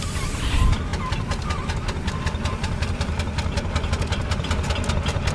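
Miniature steam traction engine working under load against a winch cable, its exhaust beating in rapid, even chuffs. A thump about half a second in, just before the chuffing begins.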